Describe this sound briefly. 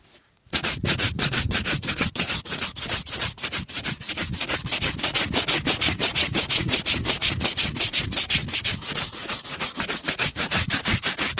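A hand-held shoe brush stroked fast back and forth over a leather boot, buffing the polish to a shine. The brushing comes in three long bouts of quick strokes, with two short pauses.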